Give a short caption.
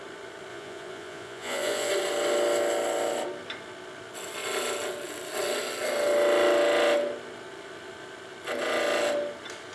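Skew chisel cutting a spinning wooden spindle on a wood lathe.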